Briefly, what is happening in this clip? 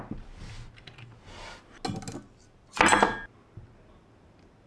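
Metal tweezers clicking and clinking against small plastic LEGO pieces and the tabletop.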